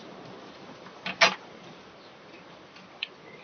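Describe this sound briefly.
Small metal clicks and clinks as a small bolt and nut are undone and handled at the pull-cord guide on a lawnmower handle.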